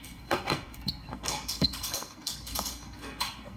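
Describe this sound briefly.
Irregular sharp plastic clicks and taps from a handheld remote control being handled and its buttons pressed.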